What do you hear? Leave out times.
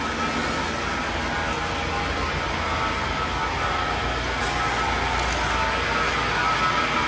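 Walk-in cooler's refrigeration equipment running.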